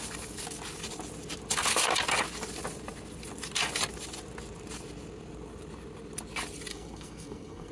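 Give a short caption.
Paper being handled and shifted by hand: faint rustles and light taps.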